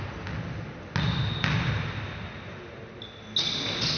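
Basketball bouncing on a gym court: a couple of sharp thuds about half a second in, echoing in a large hall, with a high steady squeal coming in near the end.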